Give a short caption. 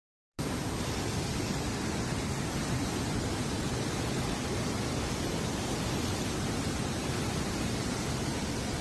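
A river in heavy flood rushing and churning past.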